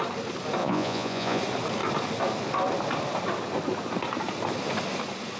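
DB Class 50 steam locomotive standing with steam hissing, and scattered irregular knocks and clanks.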